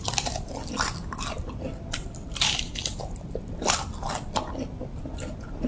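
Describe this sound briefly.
Close-up eating sounds: irregular crunching and chewing of raw cabbage and rice noodles, with a few louder crunches scattered through.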